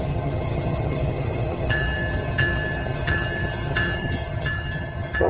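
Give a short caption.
Two EMD SD60E diesel locomotives running slowly by with a steady low rumble.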